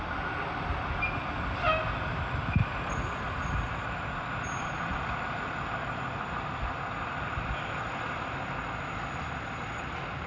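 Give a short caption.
Fire engine's diesel engine running at low speed as the truck manoeuvres and backs up, with a few brief sharp pops standing out over the steady rumble.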